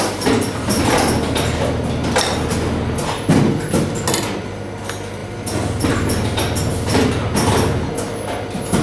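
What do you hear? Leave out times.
Irregular light clicks and taps of thin brass strips and small tools being handled and set down on a wooden workbench, with a faint low hum coming and going underneath.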